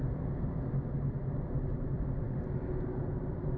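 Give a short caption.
Nissan 370Z's 3.7-litre V6 droning at a steady highway cruise, with tyre and road noise, heard from inside the cabin.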